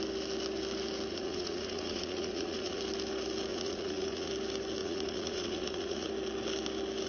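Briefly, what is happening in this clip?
Stick-welding arc crackling and hissing steadily as a cellulosic 6010/8010-type electrode burns downhill along a steel pipe joint, with a steady machine hum underneath.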